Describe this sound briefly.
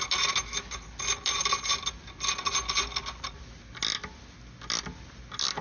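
Ratcheting combination wrench clicking in short bursts as it runs a nut up a threaded steel rod.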